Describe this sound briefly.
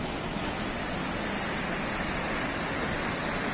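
Steady, loud rush of Gokak Falls, a large waterfall pouring over its cliff into a rocky gorge.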